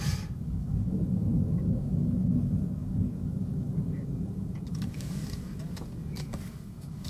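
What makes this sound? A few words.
thunder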